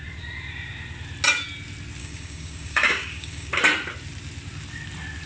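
Ground pork with onion and garlic frying in a wok, stirred with a spatula: three sharp clanks of the spatula against the pan, about a second and a half, three and four seconds in, over a steady low hum.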